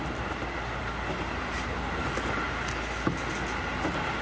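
Tokyo Metro Hibiya Line train heard from inside the car while running: a steady rumble of wheels on rail, with a single sharp knock a little past the middle.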